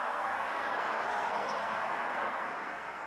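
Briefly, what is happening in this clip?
A passing vehicle.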